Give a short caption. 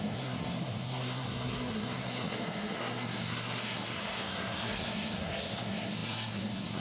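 Baja performance powerboat's engines running at high speed as it makes a fast pass, a loud steady drone.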